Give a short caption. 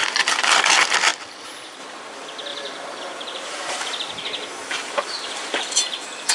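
Gritty granular bonsai soil rattling and scraping in a plastic pot as it is handled and pressed around the roots. The sound comes in several short bursts with quiet gaps between.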